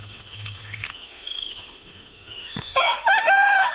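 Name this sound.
rooster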